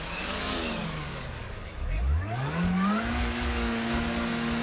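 1976 AMC Pacer's engine running as the car rolls slowly, its note wavering up and down. About two seconds in, the pitch rises and then holds as a steady drone, with heavy low rumbling and knocks underneath.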